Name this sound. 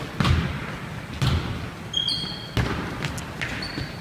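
basketball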